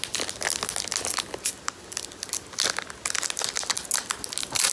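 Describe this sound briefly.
Foil Pokémon TCG booster pack wrapper being torn open and crinkled by hand: a dense run of crackles and rips.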